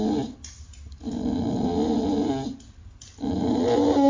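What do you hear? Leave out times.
Bulldog making three long, drawn-out grumbling vocal sounds in a row, 'talking back' to its owner.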